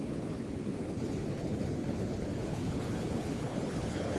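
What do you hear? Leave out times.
Small ocean surf breaking and washing over a shallow beach.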